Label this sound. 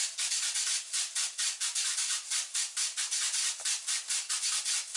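shaker rattle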